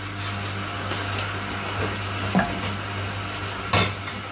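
Kitchen utensils knocking against a frying pan and a strainer: a soft knock about halfway through, then a sharp clack near the end as a slotted skimmer is set down in the pan. A steady low hum runs underneath.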